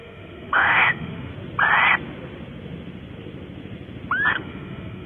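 Barn owl calling: three short calls, two about a second apart, then a shorter one about two and a half seconds later.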